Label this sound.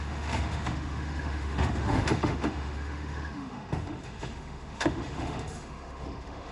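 garbage truck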